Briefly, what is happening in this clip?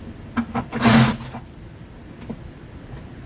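Cordless reciprocating saw cutting slots deeper into a plastic bucket in three bursts.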